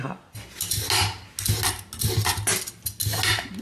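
Courgettes and carrots being cut up by hand in the kitchen: a run of scraping, knocking strokes, roughly two a second.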